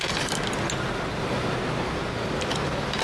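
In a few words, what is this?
circuit board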